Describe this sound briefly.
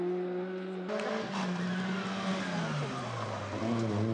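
Peugeot 106 N2 rally car's four-cylinder petrol engine worked hard on a special stage. The revs climb repeatedly and fall sharply at each gear change or lift, several times.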